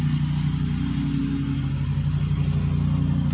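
A motor or engine running steadily nearby, a continuous low hum.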